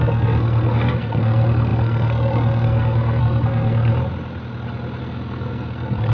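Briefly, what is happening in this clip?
JCB 3DX backhoe loader's diesel engine running, its note swelling louder several times as the hydraulics work the digging arm under load.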